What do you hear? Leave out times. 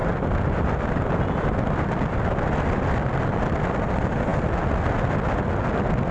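Steady wind rush on the microphone over the running of a motorcycle on the move, with engine and road noise mixed into an even roar.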